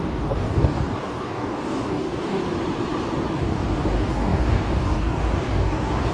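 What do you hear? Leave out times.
City street traffic.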